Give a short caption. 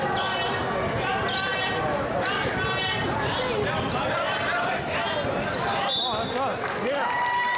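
Basketball game in a large hall: the ball dribbling and bouncing on a plastic tile court, with players and spectators calling out and chattering throughout.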